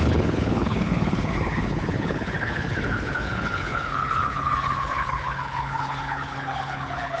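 Convair 440 airliner's piston engines and propellers winding down, a whine falling steadily in pitch over a low steady hum as the level slowly drops.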